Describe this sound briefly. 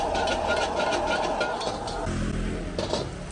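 Gas wok burner running at full flame while a metal ladle scrapes and knocks rapidly against a steel wok, stir-frying rice.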